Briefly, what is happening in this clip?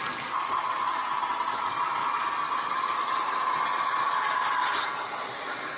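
Model Bachmann Class 47 diesel running with its DCC sound decoder playing a Sulzer diesel engine sound through small speakers, with the light clicking of model wagon wheels on the track. The sound is thin and mid-pitched, with little bass.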